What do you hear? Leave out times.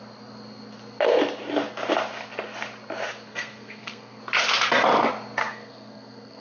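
Mouth noises of a person dry-scooping powdered pre-workout: scattered lip smacks and tongue clicks as she works the dry powder down.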